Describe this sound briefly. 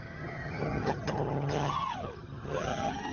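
FPV racing quadcopter's brushless motors whining, the pitch swooping up and down with the throttle.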